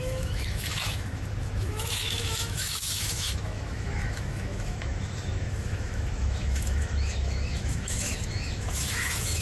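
Skin being peeled and torn off a tongue fish (sole) by hand, heard as several short wet tearing, rubbing bursts, the loudest about two and a half seconds in. Birds chirp faintly in the background.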